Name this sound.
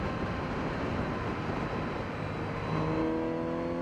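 motorcycle engine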